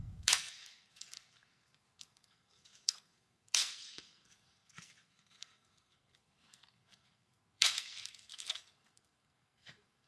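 Dry dead branch being snapped by hand over a fire ring: three loud sharp cracks about four seconds apart, each trailing into a short splintering crackle, with smaller snaps between. A brief low rumble cuts off just before the first crack.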